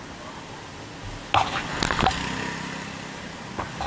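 Three sharp knocks from a hand handling the camera: one about one and a half seconds in, then two close together half a second later, with a faint low hum after them.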